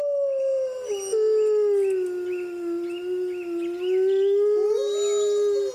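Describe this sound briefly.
A pack of gray wolves howling in chorus: several long howls at different pitches overlap, each sliding slowly downward.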